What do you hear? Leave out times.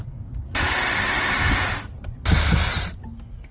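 Power drill driving out the screws of an RV door lock: four short runs of the motor.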